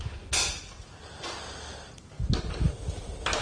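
Two short sharp breaths through the nose close to the microphone, about half a second in and again around three and a half seconds, with a few low handling bumps between them while a solar panel's end clamp is tightened onto its aluminium frame.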